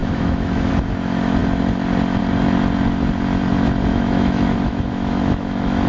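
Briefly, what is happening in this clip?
Motorcycle engine running at highway cruising speed, its note stepping down and up a few times as the speed changes, over steady wind and road noise at a helmet-mounted camera.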